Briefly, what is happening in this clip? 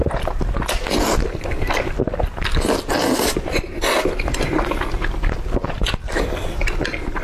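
A man slurping up mouthfuls of spicy fried noodles and chewing them, close to a clip-on microphone.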